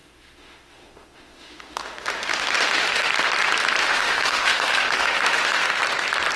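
Audience applauding: the clapping starts about one and a half seconds in after a short lull, holds steady, and tapers off near the end.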